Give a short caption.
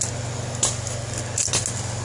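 Hand pruning shears (secateurs) cutting into a durian branch: a series of sharp snips and clicks as the blades close on the wood, some in quick pairs.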